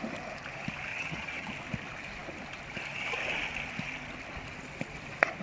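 Small waves lapping and gurgling steadily against a pebble shore. A single sharp slap comes about five seconds in.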